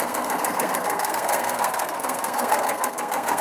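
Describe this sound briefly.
Drill press spinning a hole saw through rigid aluminum conduit, a steady, loud cutting sound with fine rapid chatter of the teeth, the cut wetted with soapy water.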